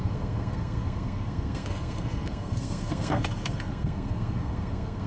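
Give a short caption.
Steady low rumble of a car's cabin.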